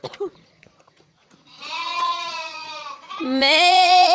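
Sheep bleating twice: a steady call about one and a half seconds in, then a louder, wavering baa from about three and a half seconds in.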